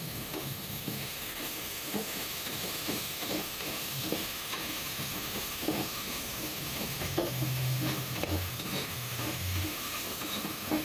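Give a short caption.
Chopped tomatoes and onions sizzling in hot oil in a pressure cooker.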